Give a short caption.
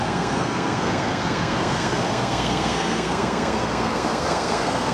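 Road traffic with heavy trucks driving past: diesel engines and tyre noise.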